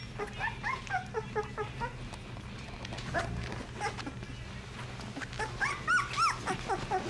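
16-day-old basset hound puppies whimpering and squealing in short, high, rising-and-falling cries: a quick series in the first couple of seconds, a few scattered ones, then a louder cluster about six seconds in. A steady low hum runs underneath.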